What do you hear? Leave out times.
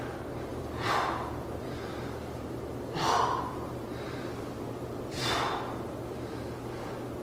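A man breathing hard with exertion.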